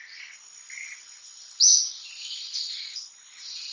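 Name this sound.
birds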